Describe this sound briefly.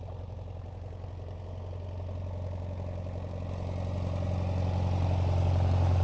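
Wisconsin VG4D air-cooled V4 engine on an old Fitchburg wood chipper, cold-started on its electric starter with weak jumper-cabled batteries after about six months without running.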